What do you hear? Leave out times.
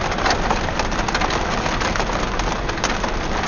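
Heavy rain falling on a teardrop trailer's roof and skylight: many separate drop taps over a steady hiss.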